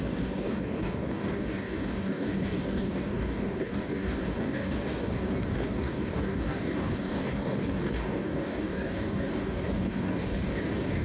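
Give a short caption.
Mixed freight train cars rolling past: a steady, loud rumble of steel wheels on the rails.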